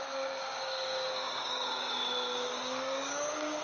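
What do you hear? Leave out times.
Motors of a Hangar 9 Twin Otter radio-controlled model airplane in flight.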